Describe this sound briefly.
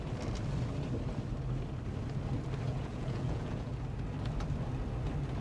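A vehicle driving on a gravel road, heard from inside the cab: a steady low engine and tyre drone, with a running crackle and scattered small ticks from loose gravel under the tyres.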